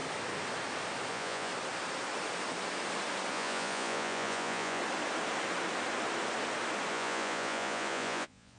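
Steady rushing of water running through a marble cave, which cuts off abruptly near the end. After it come a few sharp clicks of boots and stones shifting on loose rock.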